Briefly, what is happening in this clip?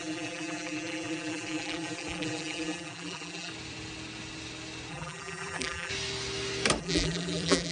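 Gas pump running with a steady hum while fuel flows through the nozzle into a car's tank.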